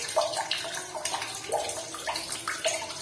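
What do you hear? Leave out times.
Continuous running water, close and splashing.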